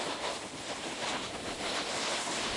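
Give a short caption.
Snowboard edges scraping and hissing over packed snow while riding downhill, with wind rushing over the microphone.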